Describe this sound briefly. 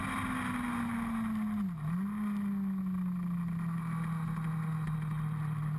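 Honda CBR1000RR's inline-four engine running at high revs, its pitch rising and falling in long sweeps as the rider goes on and off the throttle around the track.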